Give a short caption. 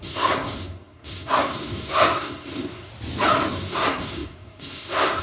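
Paint spray gun hissing in many short trigger-pulled bursts as a coat is sprayed onto a wooden cabinet.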